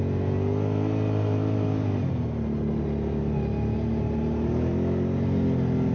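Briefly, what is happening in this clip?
Can-Am Outlander ATV engine running under throttle while riding, the revs rising and falling several times as the rider speeds up and eases off.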